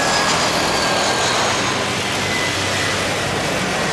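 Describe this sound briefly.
Airbus A320 jet airliner landing close by.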